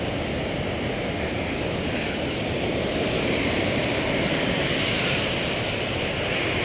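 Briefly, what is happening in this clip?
Steady rush of a creek cascading over rocks: an even wash of water noise without breaks.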